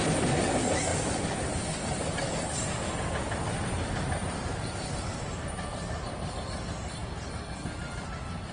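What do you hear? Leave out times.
CSX autorack freight train rolling past at close range: a steady rumble of wheels on rail with high wheel squeal at times.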